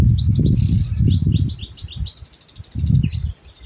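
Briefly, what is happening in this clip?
Several songbirds singing together, with many short chirps, trills and quick rising calls overlapping throughout.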